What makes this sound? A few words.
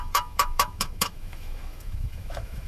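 teapot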